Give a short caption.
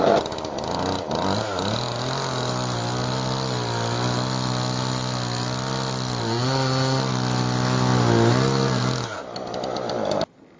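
Two-stroke chainsaw sawing birch logs into rounds.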